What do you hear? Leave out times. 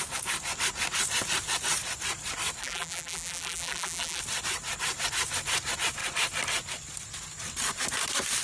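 Curved-blade pruning saw cutting through a weathered log with fast, even back-and-forth strokes.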